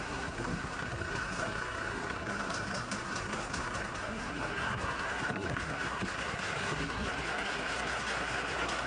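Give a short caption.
Iveco Eurocargo 135E23 truck's diesel engine idling steadily.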